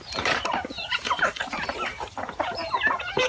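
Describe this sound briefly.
Hens and roosters clucking continuously while they feed, with occasional sharp taps of beaks pecking at coconut halves.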